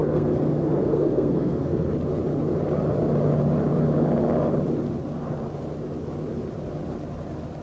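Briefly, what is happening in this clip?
Low drone of an aircraft engine mixed with rushing wind. It holds steady.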